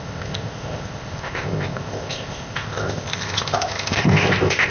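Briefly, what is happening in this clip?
Maine Coon cat purring steadily, close up. Scattered light taps and scrapes run through it.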